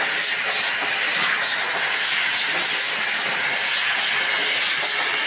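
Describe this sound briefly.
Pressure-washer water jet hissing steadily onto a wet rug, with the scrape of a stiff brush scrubbing the pile.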